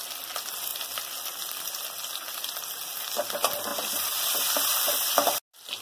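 Chopped green chillies and curry leaves sizzling in hot oil in a kadai. A metal slotted spatula stirs and scrapes them from about halfway in. The sound drops out suddenly for a moment near the end, then the sizzle comes back quieter.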